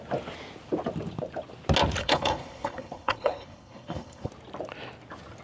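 Sharp knocks and thumps on a fishing boat's deck as a just-caught bass is swung aboard and handled: a cluster of loud knocks about two seconds in, then one more about a second later, with lighter taps around them.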